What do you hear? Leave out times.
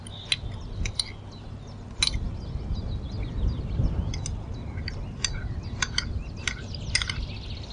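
Chicken and green peppers sizzling and crackling in a nonstick frying pan over a steady low hum.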